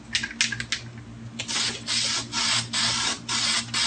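Aerosol can of zinc-rich weld-through primer spraying in short hissing bursts, about six in a row starting about one and a half seconds in, after a few sharp clicks.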